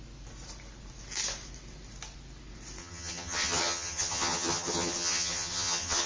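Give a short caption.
Plastic shrink-wrap on a SteelBook case crinkling under the fingers.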